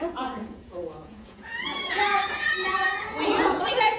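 Children's voices chattering and calling out in a group, growing louder from about two seconds in with a rising high-pitched call.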